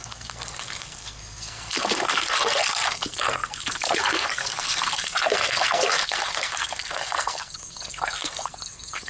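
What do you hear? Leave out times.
Water splashing and sloshing in irregular bursts, in two long spells with a quieter gap between them.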